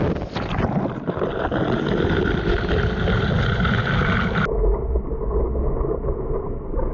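Waterfall pouring right beside the microphone, heard from behind the falling curtain of water: a loud, low, rumbling rush of splashing water that buffets the microphone. About four and a half seconds in, the higher hiss cuts out and the sound turns muffled.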